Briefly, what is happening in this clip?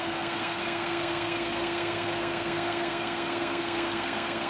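Krone BiG X 700 self-propelled forage harvester chopping maize under load: a loud, steady machine drone with one constant hum running through it, mixed with a Fendt tractor running alongside as the chopped crop is blown into its trailer.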